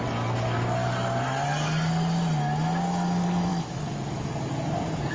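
Jet ski engine running hard, its drone rising in pitch about one and a half seconds in and cutting back suddenly about three and a half seconds in, over a steady hiss of water and wind.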